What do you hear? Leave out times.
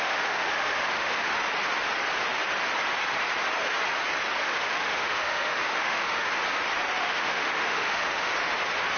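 Steady applause from a large audience.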